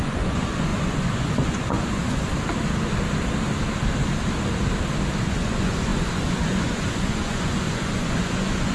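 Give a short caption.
Steady outdoor city ambience: an even, low-pitched hum of distant traffic and urban machinery.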